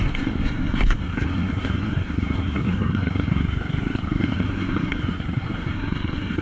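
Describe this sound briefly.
Single-cylinder four-stroke engine of a Honda TRX450 quad running steadily along at trail speed.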